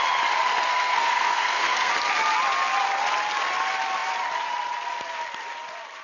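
Large arena crowd applauding, a dense steady clapping with a few held tones running through it, fading out over the last two seconds.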